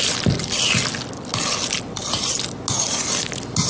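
A utensil stirring a thick, moist mixture of sautéed onions, mushrooms, gravy and melting cream cheese in a stainless steel mixing bowl: soft scraping with a few sharp clicks of the utensil against the bowl, about half a second in, near three seconds and near the end.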